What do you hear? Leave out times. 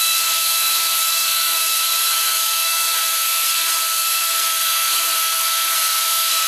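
Arbortech Mini Pro power carver running with a steady high whine as its cutter texturing wheel cuts into a wooden board.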